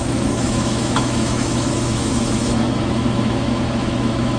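Watery onion-tomato masala simmering in a frying pan on a gas burner: a steady sizzle, with a low steady hum underneath. The higher hiss fades about two and a half seconds in.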